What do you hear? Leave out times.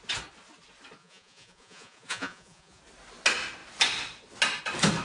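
Collapsible wagon's metal frame being pulled open: a couple of sharp clicks.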